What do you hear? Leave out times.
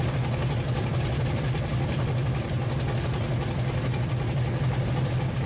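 A 1971 Chevrolet Chevelle SS's V8 idling with a steady low rumble.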